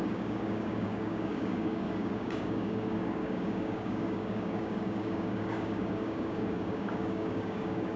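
Steady machine hum with several low steady tones, the loudest thing throughout. A few faint clicks of a knife on a plastic cutting board come through as chicken breast is sliced into strips, one clearer one about two seconds in.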